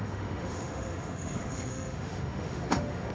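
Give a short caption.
Steady road-traffic rumble.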